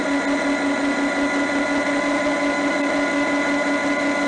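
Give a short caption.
Yamaha MT-09's three-cylinder engine running at steady cruising revs while riding.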